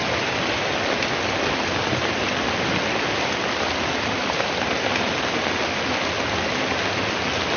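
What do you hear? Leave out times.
Heavy rain pouring steadily on roofs and leaves, with runoff streaming off the roof edge.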